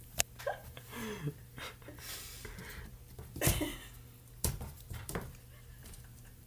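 A black kitten leaping and pawing at a wall after a laser dot: scattered sharp thumps and knocks from its paws and landings, the loudest about halfway through.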